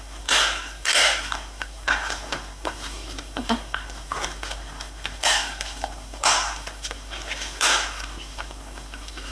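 Plastic shell of a DJI Mavic Pro drone being pressed and clipped back into place by hand: a scattered series of sharp plastic clicks and snaps, about seven, with light handling rustle between them.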